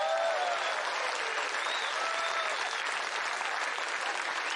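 A large outdoor crowd applauding, dense clapping that starts at once and holds steady.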